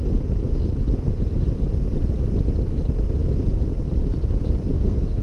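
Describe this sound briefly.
Heavy wind buffeting on the microphone of a camera mounted on a moving Suzuki DR650 dual-sport motorcycle, with the bike's single-cylinder engine running underneath. The noise is steady throughout.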